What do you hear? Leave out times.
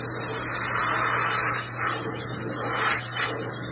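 Dyson Airblade V hand dryer running at full blast: a steady high airy hiss over a low motor hum, wavering in loudness as a hand moves in and out of the airflow.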